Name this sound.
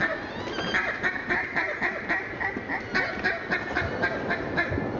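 duck call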